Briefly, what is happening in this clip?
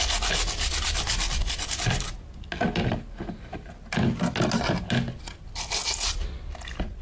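Toothbrush bristles scrubbing the wet plastic casing of a TV remote control, a fast scratchy back-and-forth that stops briefly a few times.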